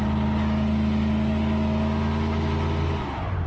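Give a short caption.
A 1994 Dodge pickup's engine revved hard and held high while spinning donuts in snow, its pitch dipping and climbing again a few times over the hiss of spinning tyres.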